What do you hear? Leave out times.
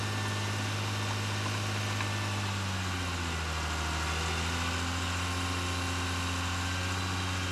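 Caterpillar D3C LGP dozer's diesel engine running steadily, heard from the operator's seat.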